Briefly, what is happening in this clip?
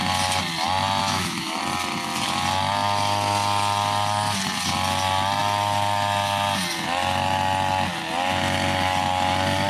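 Backpack brushcutter engine running at high speed while its blade cuts grass and ferns.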